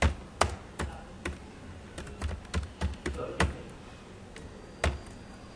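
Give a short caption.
Typing on a computer keyboard: sharp, irregular key clicks in short runs with brief pauses between them.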